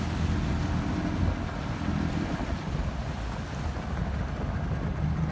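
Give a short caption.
A small boat's motor runs steadily as a low drone.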